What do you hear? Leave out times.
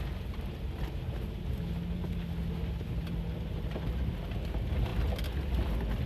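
Vehicle driving over a rough gravel road, heard from inside the cabin: a steady low engine and tyre rumble with scattered ticks and crunches from the stones.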